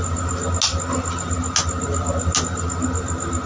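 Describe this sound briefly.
Plastic modular switches on a homemade switchboard being clicked.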